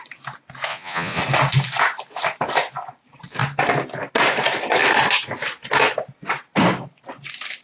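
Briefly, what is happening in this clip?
Hockey card box opened by hand and its pack wrappers torn and crinkled while the cards are shuffled.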